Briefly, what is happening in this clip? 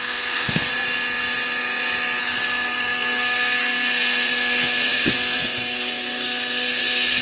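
Align T-REX 600 Nitro Pro radio-controlled helicopter in flight: its nitro glow engine and spinning rotors make a steady, high-pitched whine that holds one pitch throughout.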